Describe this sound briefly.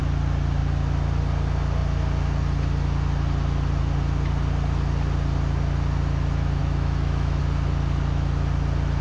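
High-pressure drain jetter running steadily under load: an unbroken engine-and-pump drone with a hiss of water jetting through the hose into the drain pipe.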